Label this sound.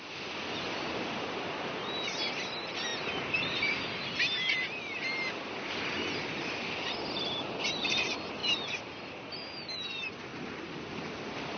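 ocean waves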